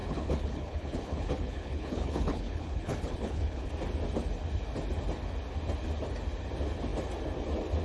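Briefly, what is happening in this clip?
Model electric train pulling a long string of container wagons on plastic sectional track: a steady motor hum under the rattle and light clicking of the wagon wheels over the rail joints.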